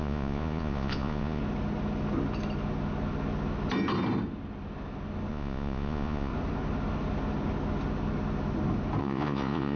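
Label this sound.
truck engine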